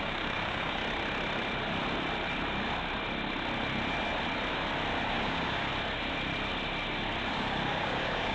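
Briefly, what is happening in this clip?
MD Explorer NOTAR air-ambulance helicopter hovering in to land: steady turbine and rotor noise with a constant high whine.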